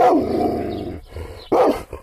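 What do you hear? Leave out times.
Kangal shepherd dog barking angrily and without let-up.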